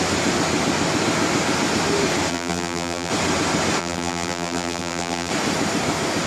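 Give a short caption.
Sawmill saw running steadily through a large trembesi (rain tree) log, a continuous loud rasp over a steady machine hum.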